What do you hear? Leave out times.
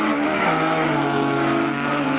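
Two drag-race cars launching side by side and accelerating hard down the strip. Their engines run at high revs, and the engine note changes pitch in steps as they shift gear.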